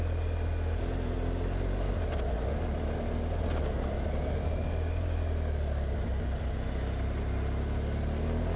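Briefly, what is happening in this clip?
BMW R1200GS Adventure's boxer twin engine running under way, a steady low drone whose pitch rises and falls a few times as the speed changes.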